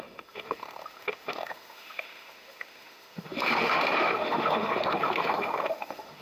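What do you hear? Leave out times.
Scuba diver breathing through a regulator, heard underwater.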